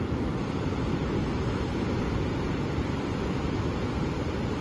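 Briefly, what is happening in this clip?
Pacific Ocean surf breaking and washing up the beach, a steady, deep rush of waves with no breaks.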